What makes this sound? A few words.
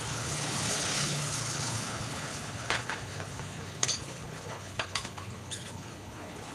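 hand tools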